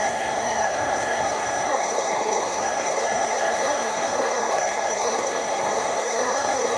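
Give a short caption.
VACLAB X11 Pro cordless stick vacuum cleaner running, a steady high motor whine over the hiss of rushing air. The whine dips briefly a couple of times.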